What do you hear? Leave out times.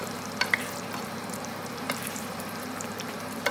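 A wooden spoon stirs tomato meat sauce (minced pork and beef with sliced hot dogs) as it sizzles in a nonstick frying pan over a steady low hum.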